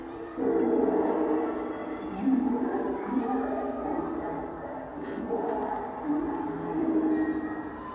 Weird sounds and a scream: School film show
Standing outside the school hall where a film is being shown
Berlin, Germany, 1 November, 17:21